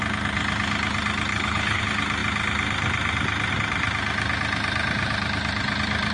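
Farm tractor's diesel engine running steadily, towing a trolley loaded with soil.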